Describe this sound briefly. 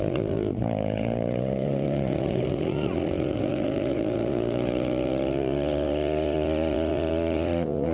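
Small pit bike engine ridden at race pace, revving up and easing off again and again. Its pitch climbs on the throttle and drops back each time the throttle closes, with a few short lulls along the way.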